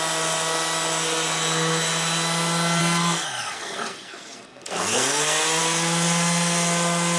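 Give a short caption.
Oxford OXFS-82 electric orbital sander switched on and off several times while held on a block of wood. Each start is a rising motor whine that settles into a steady buzz, and each stop winds down in falling pitch.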